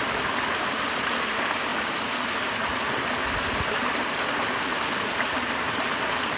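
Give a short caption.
Water of an ornamental cascade fountain pouring in a sheet over a stone wall and splashing into a shallow channel: a steady rush and splash. A few soft low thumps come through now and then.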